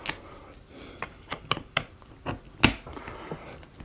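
Plastic parts of a Flow Hive frame clicking and snapping as they are pressed and worked into their grooves during reassembly: about ten sharp clicks, the loudest just under three seconds in.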